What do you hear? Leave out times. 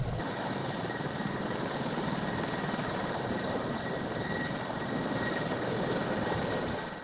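Mil Mi-24 (Hind) attack helicopter flying low and close past, its main rotor beating rapidly over a steady turbine whine.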